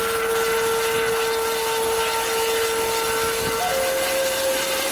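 Helicopter with a shrouded fenestron tail rotor lifting off from the pad: steady turbine and rotor noise with a whining tone that steps up in pitch about four seconds in.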